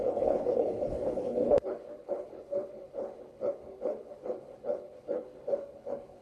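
00-scale model steam freight train running past at close range: a steady hum, a sharp click just under two seconds in, then a quieter regular pulsing about two and a half times a second as the train goes by.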